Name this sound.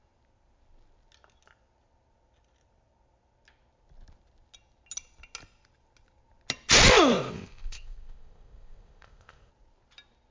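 impact wrench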